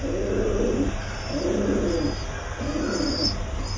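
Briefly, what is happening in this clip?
Rock pigeons cooing.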